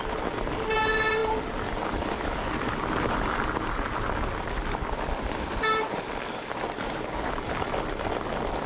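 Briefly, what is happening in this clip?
Fat bike squeaking while being ridden.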